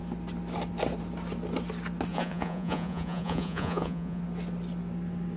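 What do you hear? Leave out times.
Cardboard shipping box being handled and opened.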